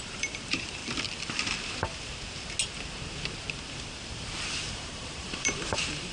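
Scattered light clicks and rustles of fishing tackle being handled in an inflatable boat as a crucian carp is brought in on the line, with two sharper knocks, about one and a half seconds in and again about five and a half seconds in.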